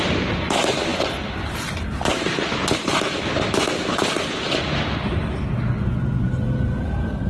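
Gunfire from a gunman shooting at people: about nine sharp shots over roughly five seconds at irregular gaps, then the shooting stops.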